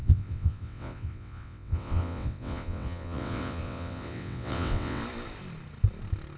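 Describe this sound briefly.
Kawasaki KX450F motocross bike's single-cylinder four-stroke engine revving hard and dropping back repeatedly as the rider accelerates, shifts and backs off on a dirt track, over frequent low thumps and knocks from the bumps.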